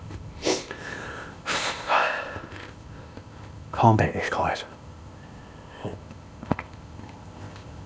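A man's quiet breathy exhales and sighs while eating and drinking, about a half and one and a half seconds in, then a short murmured sound about three and a half seconds in and a small click near the end.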